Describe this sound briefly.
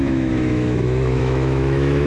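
KTM 500 EXC-F single-cylinder four-stroke engine with an FMF exhaust, pulling hard through the gears: revs climb steeply and fall back at each shift, with longer falls on engine braking, over and over.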